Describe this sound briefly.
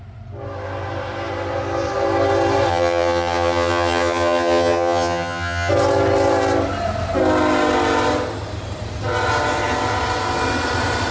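Approaching CSX freight train led by GE ES44AH diesel locomotives sounding its air horn in the grade-crossing pattern: two long blasts, a short one and a final long one, a chord of several steady notes.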